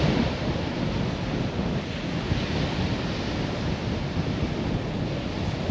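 Strong wind blowing over the microphone, a steady rushing noise.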